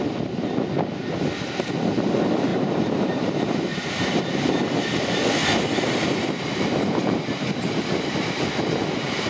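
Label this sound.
freight train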